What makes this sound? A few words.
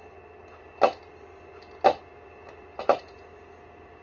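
hamster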